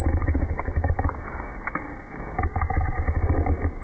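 Small dog chewing a treat close to the microphone: low rumbling mouth noise with clicks, in two bursts, one at the start and one about two and a half seconds in.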